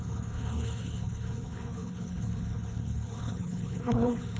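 Honey bees from an open hive buzzing steadily, a many-bee drone with wavering pitches, and one short louder burst about four seconds in.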